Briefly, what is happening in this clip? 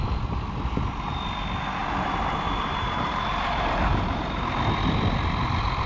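John Deere 7610 tractor's six-cylinder turbo diesel engine running steadily, with a thin high whine held over the engine noise.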